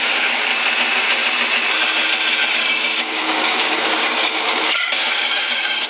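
Bandsaw running and cutting through a walnut board: a loud, steady machine noise with a hum under it. It starts abruptly just after the start, its high hiss drops back about halfway through, and it briefly dips twice near the end.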